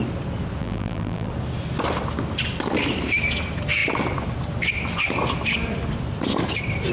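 Tennis rally on a hard court: the ball cracking off rackets and bouncing, about once a second from one and a half seconds in, with sneakers squeaking sharply on the court surface between shots.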